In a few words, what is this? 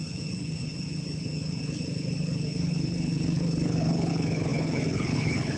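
vehicle engine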